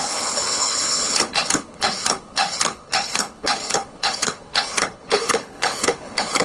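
Water solenoid valve on a flake ice machine's water inlet. It hisses steadily for about two seconds, then clicks open and shut about twice a second. This pulsing happens at start-up until the water reaches its fill level, after which the valve opens only briefly now and then.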